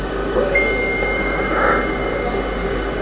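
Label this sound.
room tone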